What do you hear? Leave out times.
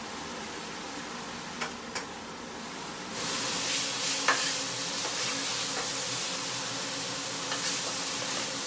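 A spatula stirs and scrapes food in a nonstick wok over a gas flame.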